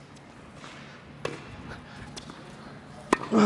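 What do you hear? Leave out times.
Tennis rally on an indoor court.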